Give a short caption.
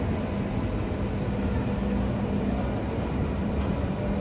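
Boeing 737 MAX airliner's CFM LEAP-1B turbofan engines running at low taxi power, a steady rushing noise with a low, even drone underneath.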